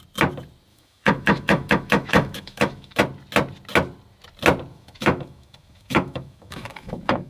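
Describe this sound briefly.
Chef's knife chopping a red onion on a wooden cutting board set on a metal truck tailgate: sharp knocks, two slow strokes.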